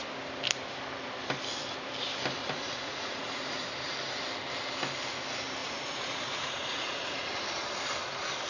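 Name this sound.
knife cutting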